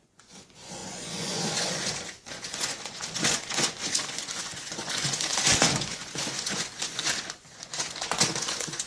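Plastic poly mailer bag being cut and torn open by hand, the plastic crinkling and rustling continuously from about half a second in.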